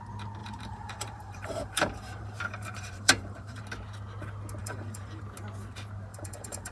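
Small clicks and scrapes of a metal pick prying at the plastic red locking clip on a car radio's wiring-harness plug, with two sharper clicks about one and a half and three seconds in, over a steady low hum.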